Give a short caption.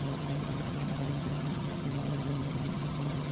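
Helicopter engine and rotors running steadily: a loud, constant low hum over an even rush of noise.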